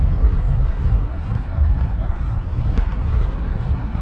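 Wind buffeting the microphone of a moving bicycle: a continuous, gusty low rumble with tyre and road noise underneath.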